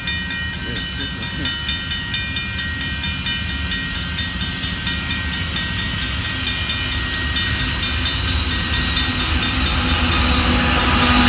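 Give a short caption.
Railroad crossing bells ringing in a fast, steady repeating pattern as a Union Pacific freight train approaches.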